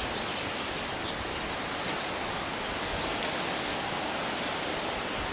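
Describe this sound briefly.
Steady wind rushing over the microphone, with faint light knocks now and then from a hanging wind chime of white tubes.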